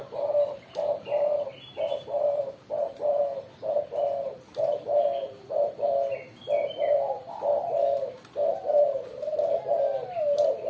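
Spotted doves calling in a long run of short, repeated coos, about two a second, with calls overlapping near the end: challenge calling, the sign of doves squaring up to fight.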